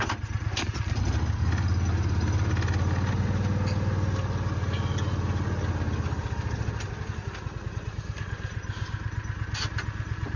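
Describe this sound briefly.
A few knocks.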